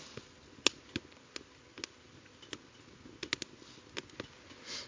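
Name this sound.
wood fire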